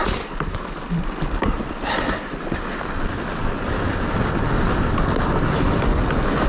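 Wind rumbling on the microphone, a steady low noise, with a few short sharp clicks and ticks scattered through it.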